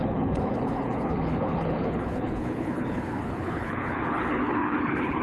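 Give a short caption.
Small engine of a motorized bicycle idling steadily.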